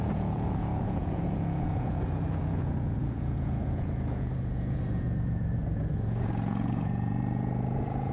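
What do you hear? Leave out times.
Cruiser motorcycle engine heard from the rider's seat.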